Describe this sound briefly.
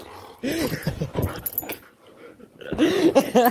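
A young husky growling and whining during rough play, in several bursts of vocal noise whose pitch wavers up and down.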